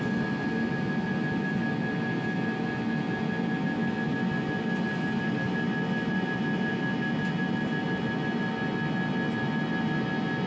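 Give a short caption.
Jet airliner cabin noise during the climb after takeoff: the steady roar of the engines and airflow, with a few faint steady whining tones above it.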